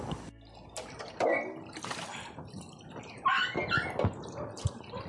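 Water running from a garden hose into a metal basin, with ducks calling a few times; the loudest call comes about one and a half seconds in.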